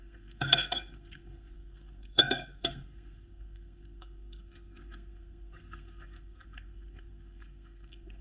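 Metal spoon scraping and clinking against a bowl of bulgur pilaf, loudest about a second in and again around two and a half seconds, then soft chewing with faint ticks. A steady low hum runs underneath.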